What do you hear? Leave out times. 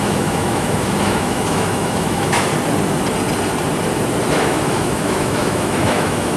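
Steady hiss of an automated surgical-instrument washer line, with water spraying in the rinse tank.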